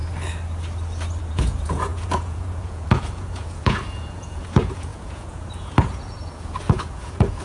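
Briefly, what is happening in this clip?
Basketball bouncing on a dirt yard.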